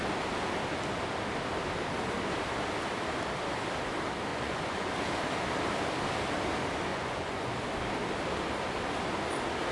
Lanyu Township, Taiwan - Next to the cave
Next to the cave, In the road, Traffic Sound, sound of the waves
Zoom H2n MS +XY